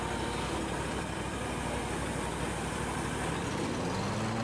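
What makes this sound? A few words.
mower engine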